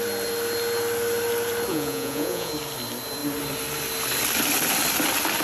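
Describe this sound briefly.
Bissell upright vacuum cleaner running on carpet.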